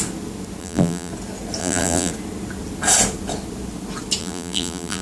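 Sipping and slurping ramen broth from a glass bowl: a few short sips and swallows, the loudest about three seconds in, with a few small clicks after it.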